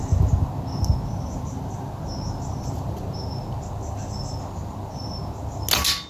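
A .177 Reximex Myth Lite pre-charged pneumatic air rifle fires a single shot about six seconds in: one sharp crack with a short ring. Before it there is a low background rumble and repeated high chirping.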